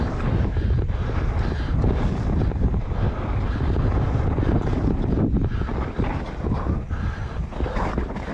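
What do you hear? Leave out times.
Wind rushing over the microphone with the rattle and knocks of a mountain bike ridden fast down a rough dirt trail.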